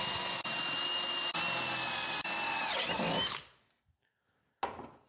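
DeWalt cordless drill with a quarter-inch bit boring through a metal plank: a loud, steady whine broken by three very brief pauses, which wavers and cuts off about three and a half seconds in. A single short knock follows near the end.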